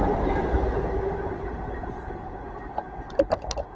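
A GWR Intercity Express Train running past and away along the track, its rumble and wheel noise fading steadily as it recedes. A few sharp clicks come about three seconds in.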